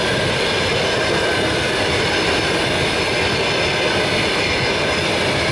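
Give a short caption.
EP1M electric locomotive and its passenger coaches passing close by: a loud, steady rush of wheels running on the rails.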